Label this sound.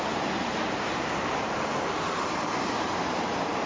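road traffic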